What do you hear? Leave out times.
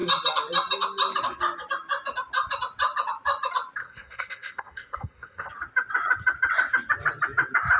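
Chukar partridge calling.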